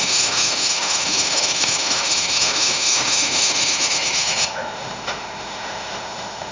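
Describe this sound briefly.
A steel knife edge is stroked quickly and repeatedly along an EZE-LAP diamond sharpening file, a dry, rasping scrape that pulses with each stroke.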